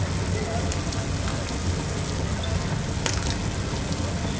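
Vegetable broth boiling in a kadhai, a steady bubbling hiss, with a light tap about three seconds in.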